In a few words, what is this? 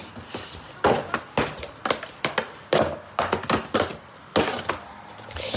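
knocks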